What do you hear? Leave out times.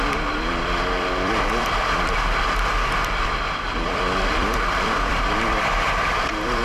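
Dirt bike engine being ridden hard, its revs climbing and dropping again several times, over loud wind rush on the bike-mounted camera's microphone.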